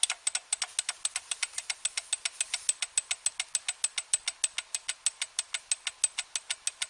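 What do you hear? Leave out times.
Small flame-heated model Stirling engine starting up.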